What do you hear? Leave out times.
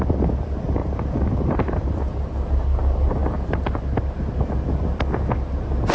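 Wind buffeting the phone's microphone on an open ship's deck, a steady heavy low rumble.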